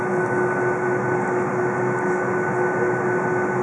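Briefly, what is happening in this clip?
Boeing 757's jet engines running steadily at low power during taxi, heard from inside the cabin: an even rush with a steady hum and whine.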